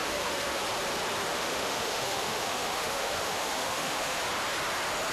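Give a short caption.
Small turbojet engines of a backpack jetpack running at flight thrust: a steady loud jet roar whose tone sweeps slowly as the flier moves.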